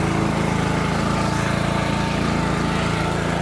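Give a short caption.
Walk-behind petrol lawn mower engine running steadily while cutting grass.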